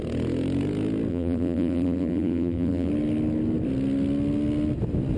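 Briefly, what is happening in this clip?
Yamaha YZ450F's single-cylinder four-stroke engine heard on board at racing speed, revving up through the gears and dropping back into corners, over and over.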